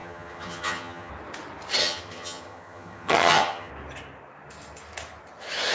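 Workshop handling noises from tools and the frame on the bench: a few light knocks, one sharp, loud knock a little under three and a half seconds in with a short ring, and a brief scraping rub about five and a half seconds in. No drill is running.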